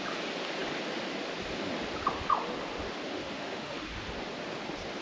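Steady outdoor background hiss beside a creek pool, with two short falling chirps about two and a half seconds in; the sound cuts off suddenly near the end.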